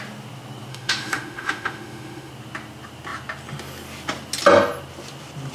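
Scattered metallic clicks and clinks of a hand wrench and socket working a bolt in an engine bay, with one sharper clank just before four and a half seconds in.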